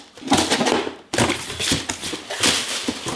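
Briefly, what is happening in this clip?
A cardboard package being opened by hand: a run of scraping, crackling and tearing noises from cardboard and packing.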